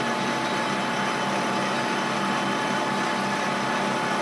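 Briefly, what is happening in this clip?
Slant-bed CNC lathe with a powered tool turret running while a turret tool cuts concentric grooves into the face of a metal disc: a steady machine hum with a constant thin whine.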